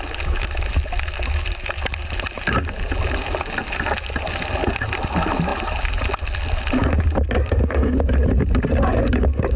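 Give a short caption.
Underwater noise on a camera held under the sea: a steady low rush of water with bubbling and many small crackling clicks.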